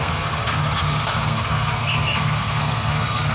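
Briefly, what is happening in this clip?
Combine harvester engine running steadily with a low hum, with birds chirping briefly and often over it.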